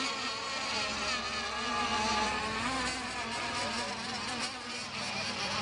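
Radio-controlled model unlimited hydroplanes racing, their small engines whining at high revs. Several pitches waver and shift as the boats run the course.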